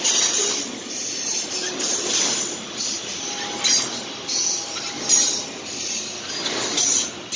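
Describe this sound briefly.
CSX double-stack intermodal freight train rolling past at close range: a steady rumble and clatter of wheels on rail, with repeated short high-pitched wheel squeals.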